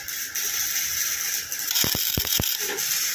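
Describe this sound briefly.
Electric arc welding on steel: a steady crackling hiss from the arc, with scattered sharp pops.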